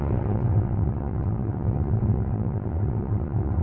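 Steady low rumble of a running vehicle, with a faint constant hum.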